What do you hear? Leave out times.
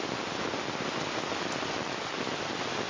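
Heavy rain falling steadily onto shallow floodwater, an even rush of drops striking the water's surface.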